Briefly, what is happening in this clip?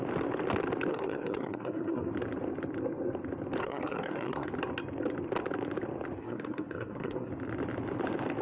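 Riding noise from a bicycle-mounted camera on a rough street: a steady rush of wind on the microphone.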